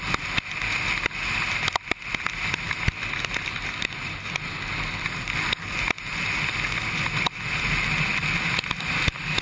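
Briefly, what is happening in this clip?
Kawasaki Ninja sportbike running steadily on a rain-soaked road: engine and wind noise under a constant hiss of tyre spray and rain, with many small ticks from raindrops hitting the camera.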